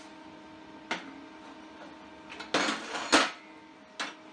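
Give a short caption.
Steel parts being handled on a steel workbench: a few short metallic knocks and clanks.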